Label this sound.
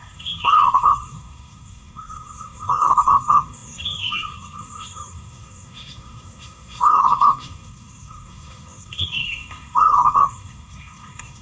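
zebra dove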